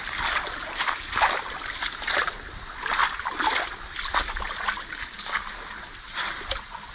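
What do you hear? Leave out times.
Footsteps wading through a shallow creek.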